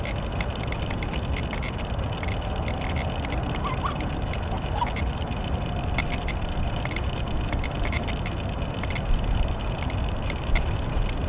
Tempelhof, Berlin, Deutschland - wind wheel
Berlin Tempelhof, windy autumn day, improvised wind wheel
(SD702, Audio Technica BP4025)